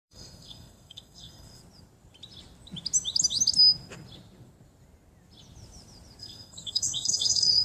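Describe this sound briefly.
European goldfinch singing from a wire cage.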